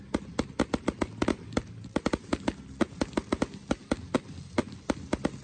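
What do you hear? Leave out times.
Fireworks finale: a dense, continuous barrage of aerial shell bursts.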